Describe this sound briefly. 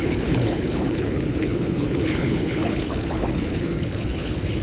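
Spinning reel cranked in spells with short pauses, its gears whirring with fine rapid clicking as a hooked pike is reeled in, over a steady low rumble.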